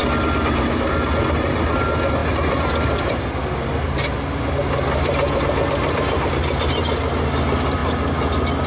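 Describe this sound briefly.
Diesel engines of a Shantui crawler bulldozer and dump trucks working on site.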